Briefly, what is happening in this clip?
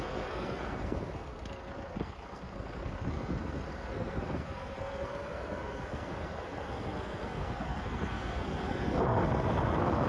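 Vehicle driving on a dirt road: steady engine and tyre rumble.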